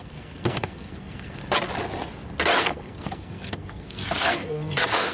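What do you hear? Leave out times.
Small trowel scraping against a mortar tub as it stirs water into rapid-set mortar powder.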